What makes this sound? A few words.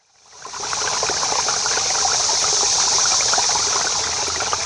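stream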